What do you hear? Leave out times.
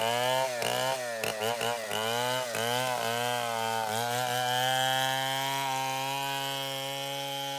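STIHL 070 two-stroke chainsaw ripping a merbau log lengthwise.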